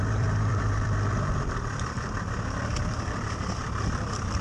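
Boat's outboard motor idling steadily, its low hum dropping back about one and a half seconds in.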